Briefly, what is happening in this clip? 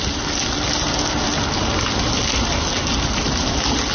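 Thick-cut bacon and maitake mushrooms frying in their fat on a cast-iron griddle: a steady sizzling hiss with frequent small crackles and pops.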